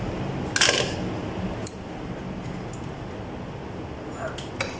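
Sharp plastic clicks and light rattles of hands working the wire connector on a front-load washing machine's heating element terminals: one loud click right at the start, two more about 0.5 and 1.5 seconds in, and a few small clicks near the end.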